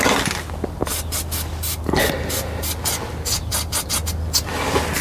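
Aerosol can of white lithium grease spraying onto a rubber exhaust hanger: a faint hiss that stops and starts in short spurts, lubricating the rubber so it will slide off its hanger rod.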